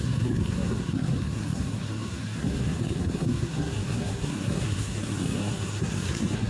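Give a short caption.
Diesel tractor engine running steadily under load while the tractor works a flooded paddy field with a rear rotary tiller.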